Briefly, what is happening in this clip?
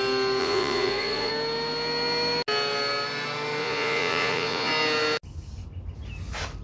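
Benchtop thickness planer running with a steady high whine.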